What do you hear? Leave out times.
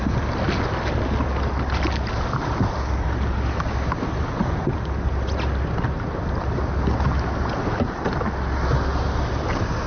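Wind on the microphone and water washing around a jet ski.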